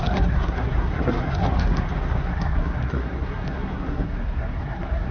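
Old Mahindra Bolero on a rough dirt road, heard from inside the cab: steady engine and road noise with a few light knocks as the body shakes.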